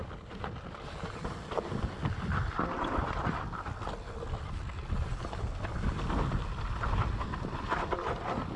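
Mountain bike rolling downhill on loose dirt and rock: a steady rumble of wind noise on the microphone, with the tyres crunching over gravel and many small clicks and knocks from stones and the bike rattling.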